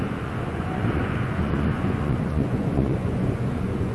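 Wind buffeting the camcorder microphone over a low outdoor rumble, with a rushing noise that is a little stronger for a few seconds and then drops away at the end.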